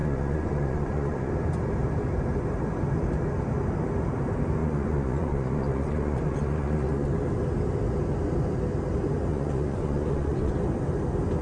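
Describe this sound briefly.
Steady cabin noise inside an Airbus A321 airliner on approach: engine and airflow noise with a faint steady hum.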